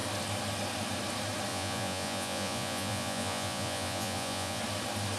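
Steady low hum and hiss of a kitchen appliance running, with a few faint ticks.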